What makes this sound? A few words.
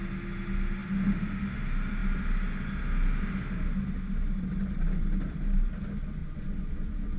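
truck engine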